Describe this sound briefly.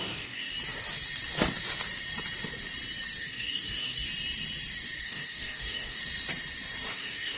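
Tropical forest insect chorus: a steady, high-pitched drone.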